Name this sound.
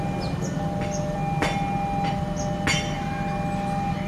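level crossing alarm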